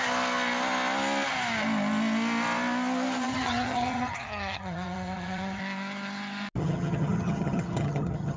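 Rally car engine revving hard, with a quick drop in pitch about a second in at a gear change, then climbing again before easing off as the car moves away. After a sudden cut about three quarters of the way through, another rally car's engine is heard, rougher and noisier.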